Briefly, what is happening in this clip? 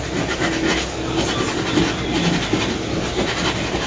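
Scratch-off lottery ticket being scratched by hand: a run of quick, faint scraping strokes across the card's coating.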